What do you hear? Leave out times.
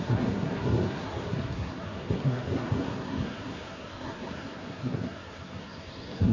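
Thunderstorm: heavy rain pouring steadily.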